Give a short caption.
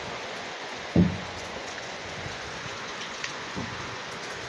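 Steady hiss of rain.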